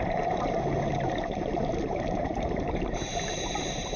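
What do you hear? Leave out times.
Underwater scuba breathing.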